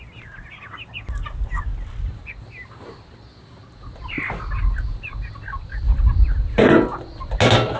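Cornish cross chicks peeping, many short high chirps. Near the end, a few loud metallic clatters as the lid of a galvanized can is handled.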